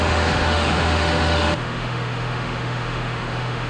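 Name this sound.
tractor engine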